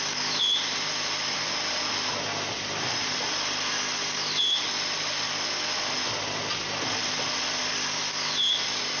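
1988 German cam-controlled automatic wood-turning lathe running steadily while turning wooden beads from a dowel rod, with the hum of its motor and the hiss of the cutting. A short falling whine with a brief rise in loudness comes about every four seconds, three times, as the cam-driven cycle repeats for each bead.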